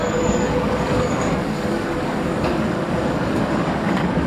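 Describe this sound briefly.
Red articulated low-floor tram passing close by on street track: a steady rumble of wheels on the rails.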